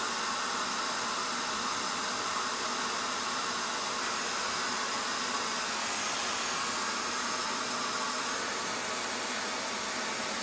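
Steady rushing, hissing air noise from a running blower-type machine, even throughout with no change in pitch.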